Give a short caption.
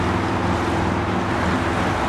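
A Boeing 777-300's twin jet engines at takeoff thrust: a steady, loud jet roar.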